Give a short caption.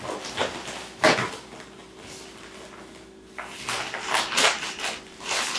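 Thin plastic wrapping around a bag of potting soil rustling and crinkling in irregular bursts as gloved hands grip and pull it out of a cardboard box.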